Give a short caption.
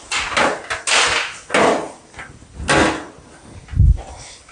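Hand-shaped sheet-metal fender panel being handled and fitted against a wire buck: a string of separate scrapes, rustles and light knocks.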